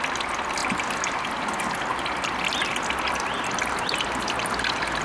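Liquid digestate running out of a household anaerobic digester's outlet, a steady trickling and splashing carrying lumpy bits. It is pushed out by fresh feed going in at the top, as in a continuous process.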